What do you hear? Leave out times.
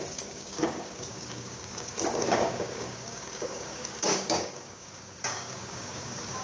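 Whole chicken sizzling in oil and sauce in an aluminium wok, with metal tongs clanking and scraping against the pot as the bird is turned.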